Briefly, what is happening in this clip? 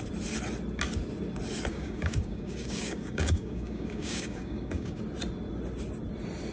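Topps 206 baseball cards being flipped through by hand, each front card slid to the back of the stack: faint rustles and soft clicks at irregular intervals.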